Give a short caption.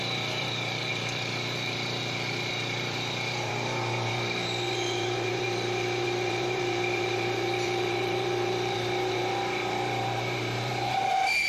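CNC milling machine's 3.7 kW AC spindle running while an end mill cuts a metal block.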